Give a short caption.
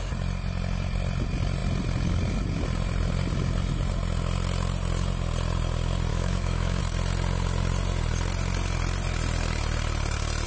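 Mahindra Arjun Ultra-1 555 DI tractor's four-cylinder diesel engine running steadily under load while pulling a rotary tiller through dry soil.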